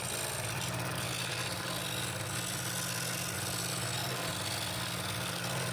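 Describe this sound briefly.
Scroll saw running steadily with a low motor hum, its reciprocating blade cutting fretwork in 3/8-inch walnut.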